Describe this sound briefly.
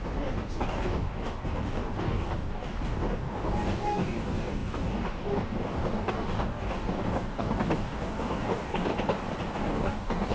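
Narrow-gauge passenger coach rolling along the track: steel wheels clicking and clattering over the rails under a steady rumble of the moving car.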